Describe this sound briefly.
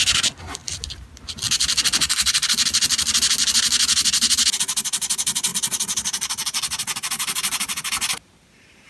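Small metal grease-gun parts, among them a brass fitting, hand-sanded with sandpaper: fast back-and-forth rasping strokes.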